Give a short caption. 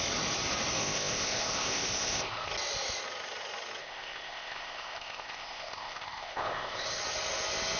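Electric abrasive wheel grinding and cutting steel: a small steel piece is worked against the spinning wheel in several separate passes that start and stop abruptly.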